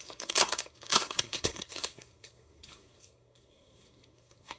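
Plastic foil wrapper of a 2023 Topps Series 1 baseball card pack being torn open and crinkled by hand: a quick run of crackling tears over about two seconds. It then goes nearly quiet, with a few soft ticks of handled cards near the end.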